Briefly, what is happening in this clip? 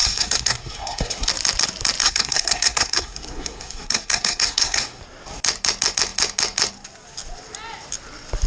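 Airsoft rifle fire.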